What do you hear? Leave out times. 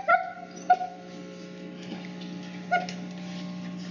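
A dog whimpering and giving short, high yips.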